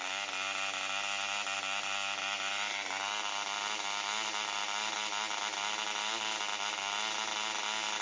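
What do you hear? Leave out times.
AMCO 3.5cc model diesel engine running fast, turning a 10×6 propeller.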